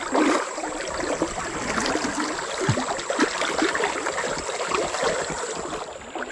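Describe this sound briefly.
Rushing water of a fast-flowing river, swelling and fading, with a thin steady high tone throughout.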